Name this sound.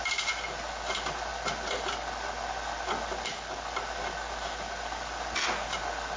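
bolts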